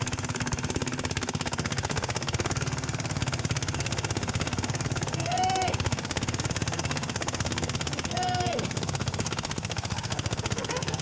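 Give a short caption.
A mud boat's single-cylinder engine runs steadily with a fast, even rattling knock. It is working under load, driving the mud wheel through deep, soft paddy mud.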